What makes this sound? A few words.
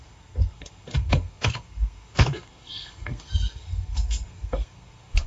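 computer keyboard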